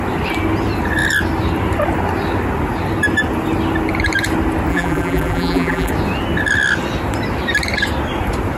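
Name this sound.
lorikeet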